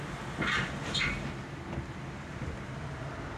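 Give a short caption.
Steady low hum of a car heard from inside the cabin while it drives slowly.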